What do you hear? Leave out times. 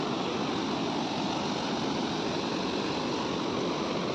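Water of a rocky waterfall cascade rushing steadily, loud and close.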